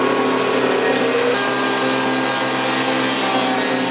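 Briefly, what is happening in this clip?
Gandini Meccanica Castor stump grinder's cutting head grinding down a tree stump, a steady machine whir with the grinding of wood going on throughout.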